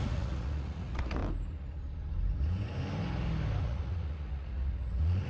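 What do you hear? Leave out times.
Ford 6.7 L Power Stroke V8 turbodiesel just after a cold start, idling steadily through its factory exhaust.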